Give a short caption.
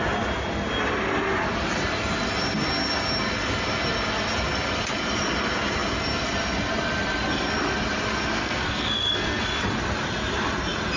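CNC lathes machining aluminium parts: a steady din of machinery with several whining tones, brief high metallic squeals, and a few sharp clicks.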